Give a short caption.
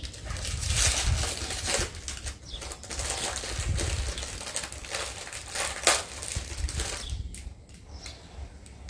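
Glass bangles being handled and shuffled on a cloth.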